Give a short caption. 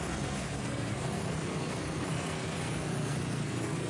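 Dense road traffic at a busy junction, mostly motorcycles and scooters with a few cars and minivans: a steady, loud mix of small engines and tyre noise.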